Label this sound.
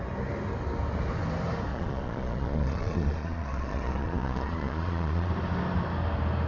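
train horn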